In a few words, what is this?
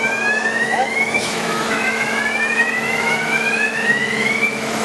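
siren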